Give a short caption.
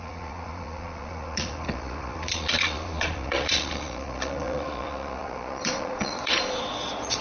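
Torque wrench and socket tightening the cylinder head nuts.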